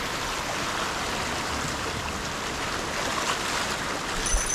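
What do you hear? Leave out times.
Ocean surf breaking and washing up the beach in a steady rush.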